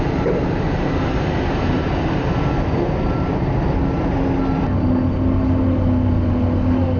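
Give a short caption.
Heavy diesel construction machinery running steadily: a Volvo crawler excavator's engine and hydraulics as it digs and loads a dump truck.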